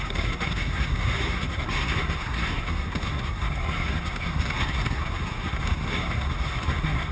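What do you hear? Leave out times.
Steady wind rush and low rumble from a land sailer moving across a dry lake bed, buffeting the action camera's microphone.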